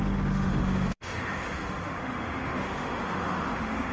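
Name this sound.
background noise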